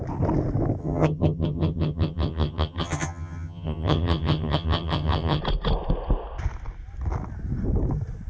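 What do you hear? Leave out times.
Paintball markers firing rapid strings of shots.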